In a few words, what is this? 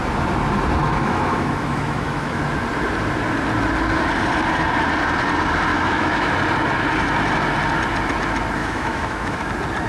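vehicle traffic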